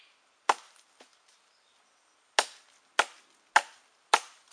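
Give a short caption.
Heavy Bowie knife with an 11-inch, 6 mm thick 440C steel blade chopping into a log.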